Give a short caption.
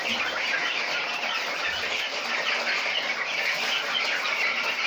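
A large flock of young chickens, Noiler growers among them, peeping and cheeping all at once in a dense, steady chorus.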